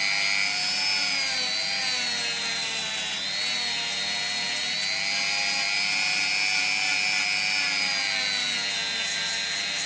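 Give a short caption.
Handheld rotary tool with a small sanding drum running continuously as it sands a wooden saw handle.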